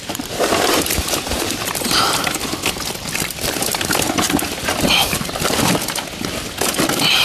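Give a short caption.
A heavy catch of live fish being lifted and handled: irregular rustling and knocking.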